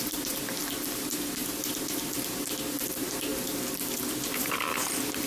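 Kitten chewing and biting at a wedge of watermelon: many small, quick, wet clicks of tiny bites, over a faint steady hum. A brief higher-pitched sound comes a little before the end.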